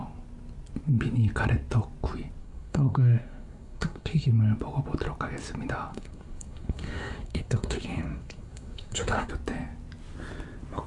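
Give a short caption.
A man whispering in Korean close to the microphone, in short phrases with brief pauses between them.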